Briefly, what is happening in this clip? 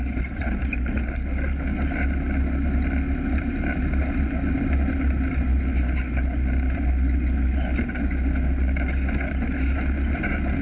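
ATV engine running steadily while the quad rides along at trail speed: a loud, even drone.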